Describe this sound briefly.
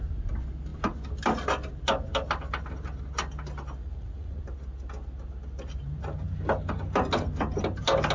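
Metal headlight mounting parts and screws clinking and clattering as they are handled at a pickup's grille, over a steady low hum.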